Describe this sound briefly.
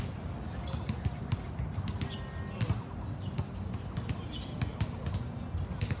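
Basketballs bouncing on an outdoor court, heard as irregular sharp thuds, with birds chirping and a steady low background rumble.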